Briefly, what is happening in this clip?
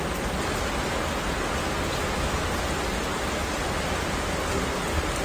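Steady rain falling, an even unbroken hiss with a few faint drop ticks.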